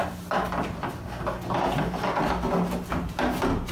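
Plastic knocks and clatter as a child handles a plastic toy slide's panels and climbing grips: several sharp knocks, the loudest near the end.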